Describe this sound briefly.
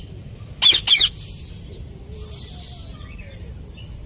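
Alexandrine parakeets calling: about nine short, loud calls spread through the half minute, some in quick pairs, with fainter chatter between them.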